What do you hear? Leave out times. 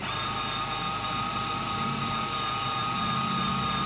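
Electric corner-jack motors of a Lance truck camper running with a steady whine as the camper is lowered on its jacks.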